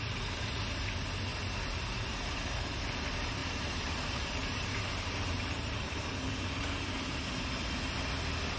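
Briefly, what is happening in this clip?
Battered tempe deep-frying in a wok of hot oil, a steady sizzle over a constant low rumble.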